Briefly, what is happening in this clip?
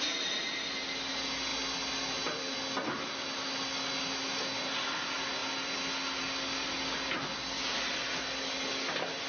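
KOTEC Newrun 7 CNC beam drilling machine running while it works a steel H-beam: a steady motor hum with a constant mid-pitched tone and hiss.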